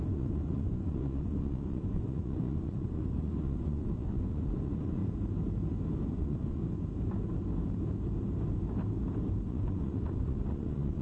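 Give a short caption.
Cabin noise of a Boeing 737-800 on approach with its flaps extended: a steady low rumble of airflow and CFM56-7B engines.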